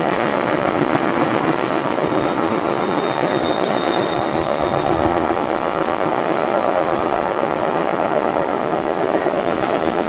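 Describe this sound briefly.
NJ Transit commuter train passing close by, its wheels running over the rails.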